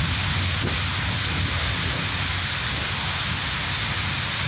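Steady hiss of heavy rain falling, with no thunder.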